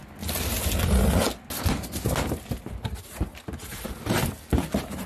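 Cardboard shipping box being opened: the packing tape is slit and torn in one long scraping stretch, then the flaps are pulled back and crumpled kraft packing paper is handled, with many short knocks and rustles.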